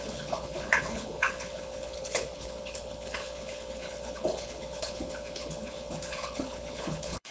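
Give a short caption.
Irregular light clicks and taps of a spoon against a small cup.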